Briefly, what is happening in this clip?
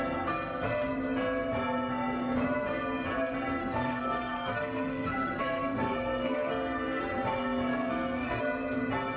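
A ring of five church bells, tenor in A, being change-rung: an even, continuous rhythm of bell strokes.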